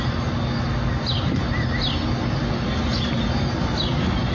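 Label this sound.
bird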